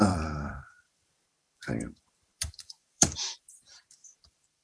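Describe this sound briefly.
A few isolated keystrokes on a computer keyboard.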